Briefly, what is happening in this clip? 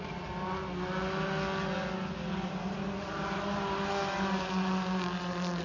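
A pack of four-cylinder mini stock race cars running on a dirt oval, engines revving up and easing off in repeated waves as the cars come through the turns and pass.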